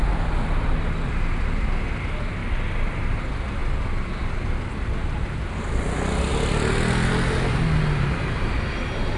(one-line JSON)
{"title": "Arts Park - Taipei EXPO Park - Walking through the park", "date": "2014-02-16 20:55:00", "description": "Walking through the park, Many tourists, Aircraft flying through, Traffic Sound\nBinaural recordings, Please turn up the volume a little\nZoom H4n+ Soundman OKM II", "latitude": "25.07", "longitude": "121.53", "timezone": "Asia/Taipei"}